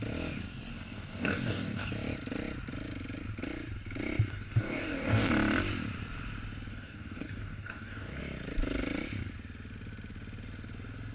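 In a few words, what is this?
dirt bike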